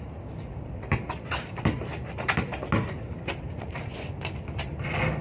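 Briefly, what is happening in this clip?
Basketball bouncing on an outdoor hard court.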